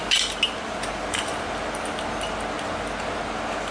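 A few small clicks and scrapes of a circuit board being pushed onto a C.H.I.P. computer's pin headers. The loudest comes about a third of a second in, and after about a second and a half only a faint steady hiss remains.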